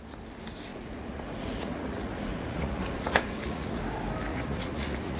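Paper rustling and being creased by hand as a glued worksheet is folded along its dotted lines, with one small tap about three seconds in.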